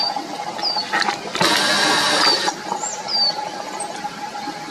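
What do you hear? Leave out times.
Small songbirds giving short, high, falling chirps, about ten scattered through.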